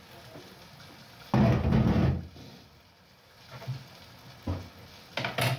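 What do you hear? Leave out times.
Food sizzling softly in a frying pan on a gas stove, broken by loud clatters of metal cookware.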